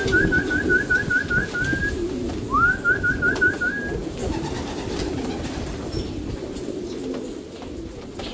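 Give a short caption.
Racing pigeons in a loft cooing steadily.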